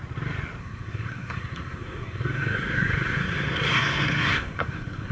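Bajaj Dominar 400 motorcycle's single-cylinder engine running under way, with a fast steady pulse. It grows louder about two and a half seconds in, then falls back after a single sharp click about four and a half seconds in.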